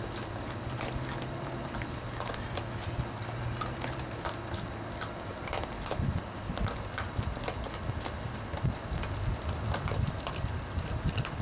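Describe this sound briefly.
Animals feeding on scattered seed: sparse, crisp crunching clicks of chewing.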